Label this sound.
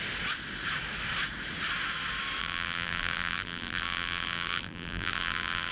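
wind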